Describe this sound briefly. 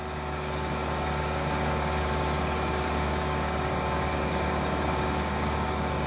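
2006 LeeBoy 8515 asphalt paver's diesel engine running steadily at idle.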